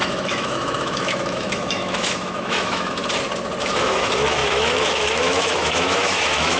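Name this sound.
leaf blower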